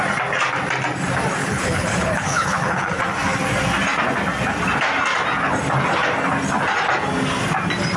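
A heavy engine running steadily, with the voices of people around it.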